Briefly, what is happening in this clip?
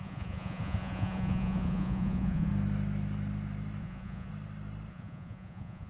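Engine and exhaust of a first-generation MINI Cooper S, its supercharged four-cylinder, as the car drives slowly past at a steady low engine speed.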